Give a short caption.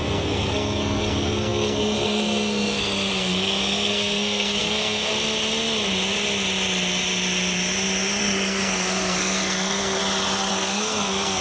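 Limited pro stock pulling tractor's turbocharged diesel engine running flat out under load through a pull. The note is loud and steady.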